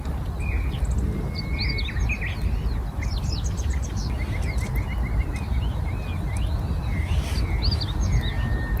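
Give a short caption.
Wild birds chirping and singing, with short calls and a few rapid trills, over a steady low rumble.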